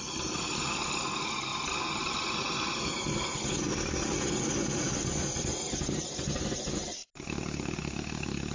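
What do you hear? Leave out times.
Homemade copper-pipe pulsejet fired on propane, with compressed air from a blow gun forced into its intake.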